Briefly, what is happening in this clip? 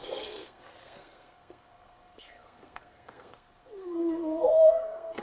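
A child's voice making breathy, whispered monster noises in bursts with short pauses.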